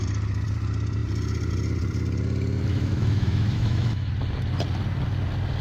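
Chopper motorcycle's V-twin engine running steadily while riding along, picked up close by a camera mounted on the bike.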